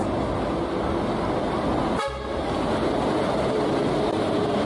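Intercity bus horns tooting over road traffic noise, with a brief break about two seconds in.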